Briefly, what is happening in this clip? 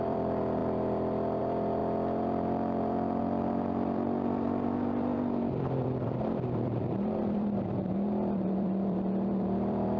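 Hobby stock dirt-track race car's engine heard from inside the cockpit under racing load, running loud and steady.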